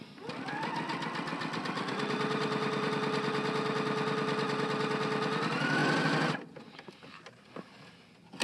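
Pfaff Quilt Ambition 2.0 sewing machine stitching a seam in stretchy fabric with its IDT dual feed engaged. The motor speeds up about half a second in, runs at a steady fast rate with rapid needle strokes, rises a little near the end, then stops abruptly.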